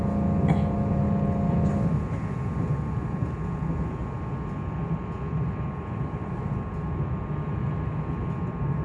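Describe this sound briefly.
Meitetsu 2000-series μSKY electric train running at speed, heard from inside the car: a steady rumble of wheels on rail under a steady electric motor whine.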